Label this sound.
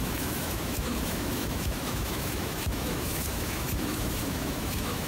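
crochet hook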